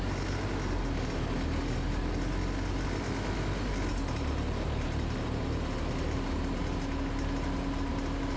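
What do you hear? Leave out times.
Scania CN280UB city bus heard from inside the passenger cabin while driving: engine and driveline running over road noise.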